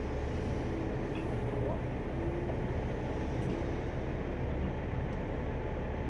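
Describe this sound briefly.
Heavy tow truck's diesel engine idling steadily, a constant low drone.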